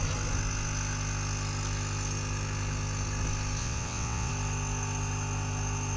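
Steady low machine hum with a thin high whine, like a small electric motor or fan running. Just before the end it changes abruptly to a hissier, more even noise.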